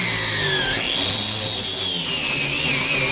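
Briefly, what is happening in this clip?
Angle grinder grinding off the rusted T-nuts that hold the cart's wooden bed, its whine dropping in pitch each time it bites under load and climbing back as it frees.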